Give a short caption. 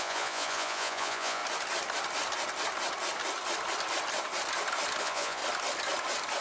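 Chaff cutter (toka machine) running steadily, its flywheel-mounted blades chopping green fodder stalks as they are fed in, in a fast, even chopping rhythm.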